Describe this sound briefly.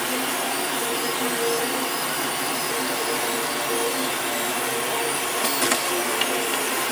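Delta 3D printer printing a gear: its stepper motors whine in shifting tones as the effector moves, over the steady hiss of the print-head cooling fan.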